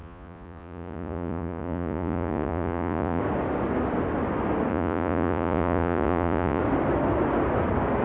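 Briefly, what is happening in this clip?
Sukhoi Su-35 fighter's twin jet engines spooling up for takeoff.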